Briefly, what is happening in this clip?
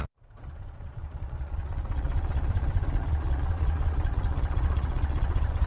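An old farm tractor's engine running close by with a steady, rapid chugging as the tractor works its rear blade against a tree stump.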